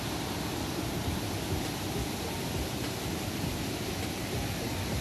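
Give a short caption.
Steady, unbroken rush of falling water from a waterfall.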